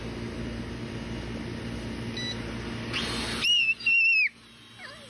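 Small toy quadcopter drone's propellers buzzing steadily. About three and a half seconds in, the buzz stops as a burst of hiss and a loud, high-pitched shriek in two parts cut in; the shriek drops in pitch at the end.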